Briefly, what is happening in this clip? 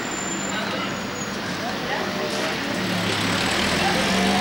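Urban street traffic: motor vehicles running and passing close by in a steady, dense noise.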